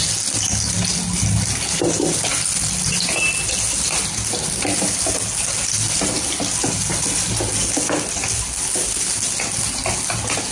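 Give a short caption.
Urad dal bondas deep-frying in hot oil in a kadai: a steady sizzle with scattered sharp pops and clicks, as fresh balls of batter are added to the oil.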